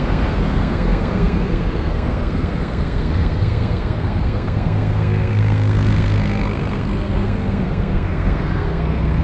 Sec., Yonghe Rd., Yonghe Dist., New Taipei City - soundwalk
walking in the street, Sony PCM D50 + Soundman OKM II